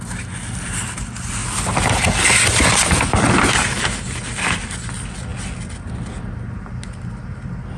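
Paper instruction sheet rustling and crackling as it is unfolded and turned, for about three seconds, then fainter handling.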